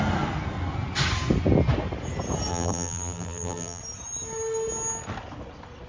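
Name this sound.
garbage truck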